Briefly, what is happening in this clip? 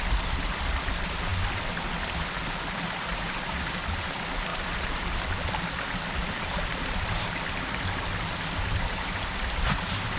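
Small mountain stream running over stones, a steady rush of water, with a few faint clicks late on.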